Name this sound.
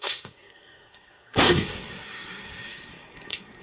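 rifle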